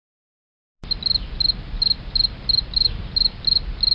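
Cricket-like insect chirping: short high chirps about three a second, each a quick run of pulses, over a faint low rumble. It starts abruptly about a second in.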